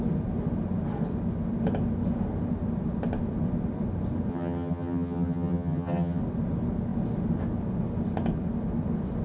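A few separate clicks of a computer mouse, some heard as a quick double press-and-release, spaced a couple of seconds apart over a steady low hum.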